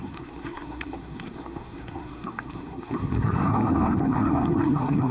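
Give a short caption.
Scuba diver's regulator breathing underwater.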